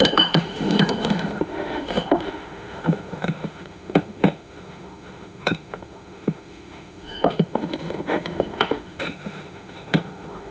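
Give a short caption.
A spoon clinking and scraping against a bowl while scooping hard-boiled egg yolk onto toast. There is a string of sharp clinks.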